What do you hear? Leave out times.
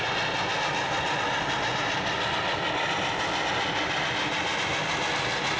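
Baldwin 2-8-0 Consolidation steam locomotive working hard with a freight train, its exhaust and running gear making a loud, continuous din that grows a little louder as it approaches.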